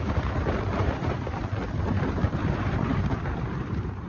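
Wind rushing and buffeting the microphone of a Royal Enfield Hunter 350 at highway speed, over the steady run of the bike's engine, with a few sharp wind thumps near the end.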